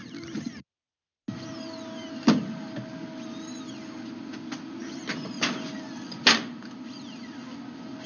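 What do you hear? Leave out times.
Boston Dynamics Atlas humanoid robot's hydraulic actuators humming and whining as it moves, with three sharp knocks as it handles boxes.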